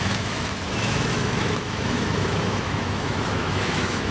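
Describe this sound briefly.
Steady road traffic noise, with motor vehicles running and passing close by.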